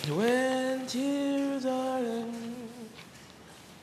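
A woman singing to herself without accompaniment: three long held notes over about three seconds, the last one drifting slightly down, then stopping.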